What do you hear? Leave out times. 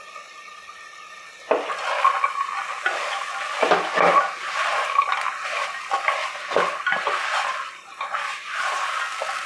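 Vegetables and peas being stirred with a wooden spatula in a pressure cooker of frying mint masala.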